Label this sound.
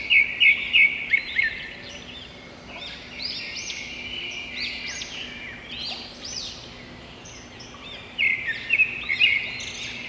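bird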